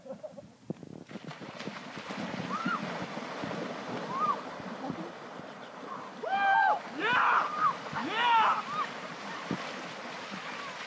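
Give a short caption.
Bare feet running on sand.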